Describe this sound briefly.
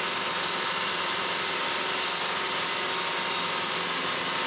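Tractor diesel engine running steadily as the tractor drives through a flooded paddy, heard from the driver's seat.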